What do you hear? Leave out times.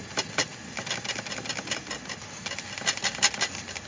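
A pad scrubbing brass sheet-metal water tanks, a dry scratchy rubbing with small knocks.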